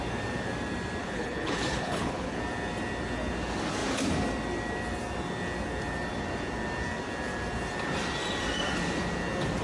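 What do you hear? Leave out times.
CTA Blue Line rapid-transit railcar standing in a subway station, its onboard equipment giving a steady hum with a held high whine.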